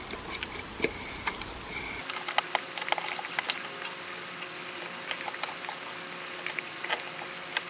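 Eating sounds: a metal fork clicking and scraping against a ceramic pasta bowl, with small mouth sounds, heard as a run of light, irregular clicks.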